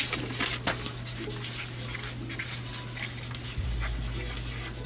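Pens scratching on paper as answers are written down, with a brief paper rustle just at the start.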